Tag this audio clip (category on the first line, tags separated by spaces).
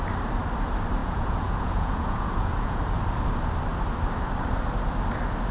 Soundscapes > Nature
phenological-recording nature soundscape natural-soundscape alice-holt-forest meadow raspberry-pi field-recording